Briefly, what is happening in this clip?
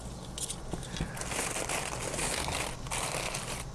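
Heavy-duty aluminium foil crinkling and crumpling in irregular bursts as it is pulled apart and handled by hand.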